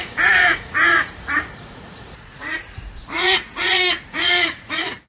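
Duck quacking: a run of four loud quacks, a short pause with one soft quack, then another run of four.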